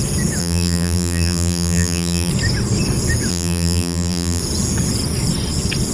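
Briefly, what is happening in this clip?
Steady chorus of insects.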